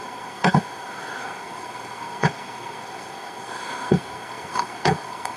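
Computer mouse clicking: a handful of short single clicks at uneven intervals, two close together near the start.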